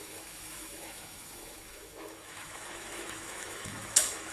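Thick tomato sauce simmering in a non-stick frying pan, stirred with a wooden spoon, a steady soft bubbling and scraping. A single sharp knock about four seconds in.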